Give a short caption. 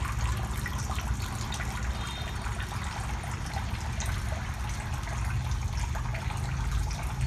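Water running steadily into a shallow eel-rearing tank, with a low steady hum underneath.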